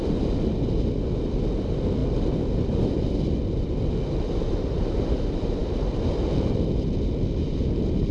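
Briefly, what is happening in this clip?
Wind buffeting the microphone of a rider coasting fast downhill: a loud, steady, low rush with no break.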